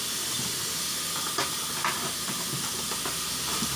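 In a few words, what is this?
faucet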